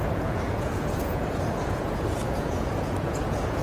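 Steady outdoor background noise with faint, scattered scuffs on the sanded ground.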